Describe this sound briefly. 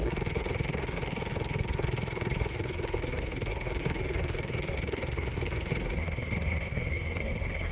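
Small stern-mounted engine of a wooden fishing boat running steadily under way, with a rapid even beat.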